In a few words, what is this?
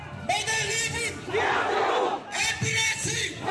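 crowd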